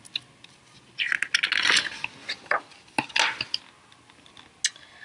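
A picture book's page being turned by hand: quiet paper rustling and crinkling in a few short bursts, with light ticks.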